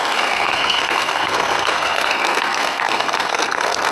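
Outdoor audience applauding, many hands clapping at once, with a high wavering whistle over the clapping for about three seconds.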